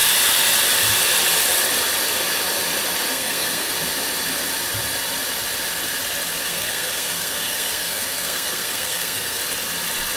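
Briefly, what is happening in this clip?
Water from a bathroom faucet running into a plugged sink as it fills.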